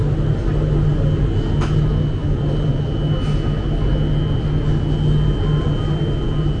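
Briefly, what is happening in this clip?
Supermarket ambience: the steady hum of refrigerated display cases.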